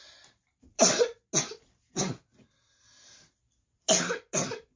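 A boy coughing in two fits of three coughs each, the first about a second in and the second about four seconds in, with a breath drawn in between. He has a cold.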